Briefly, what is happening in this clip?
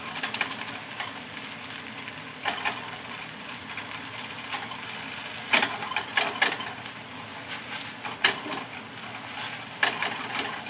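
Dosti roti cooking on a cast-iron tawa: a faint sizzle of oil and butter under the dough, broken by scattered knocks and scrapes of utensils against the tawa.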